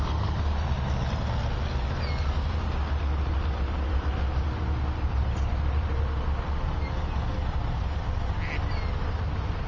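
Mallard ducks giving a few short quacks over a steady low rumble.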